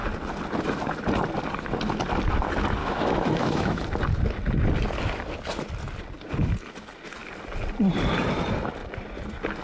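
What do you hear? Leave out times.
Mountain bike riding down a loose, rocky trail: tyres rolling over stones and gravel, with frequent clicks and rattles from the bike over the bumps, and wind on the microphone.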